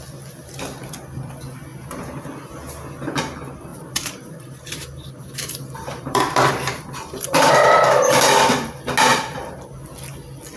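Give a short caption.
Kitchen knife cutting an orange and knocking against a wooden cutting board and a plastic bowl: scattered clicks and clatters.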